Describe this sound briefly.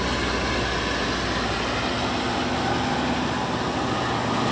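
LORAM rail grinder train at work: grinding stones running against the rail, heard as a loud, steady roar with the machine's engines under it.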